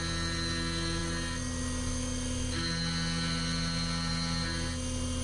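Doosan CNC vertical mill running a part program: a steady spindle and machine hum, with a higher cutting tone that comes in for about two seconds at a time and drops out between, as the 1-inch end mill makes passes along the metal part.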